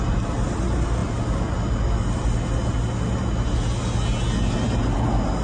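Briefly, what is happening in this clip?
Tamglass ProE glass tempering furnace line running: a steady low hum with an even rush of machine noise.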